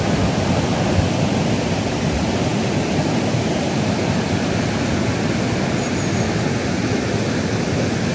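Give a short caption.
Small river waterfall, water rushing steadily over the drop in an even, unbroken noise.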